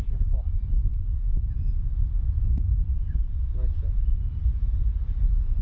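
Steady low wind rumble buffeting the microphone, with faint, indistinct voices in the background and a single brief click about three seconds in.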